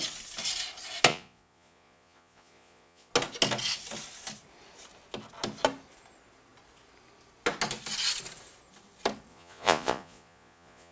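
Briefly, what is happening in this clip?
Metal trays sliding onto the metal shelves inside a Harvest Right freeze dryer's chamber: several separate scraping slides with clinks of metal on metal, and short quiet gaps between trays.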